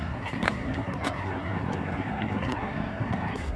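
Outdoor town ambience: a low, steady rumble of traffic, with a couple of light clicks about a half and one seconds in.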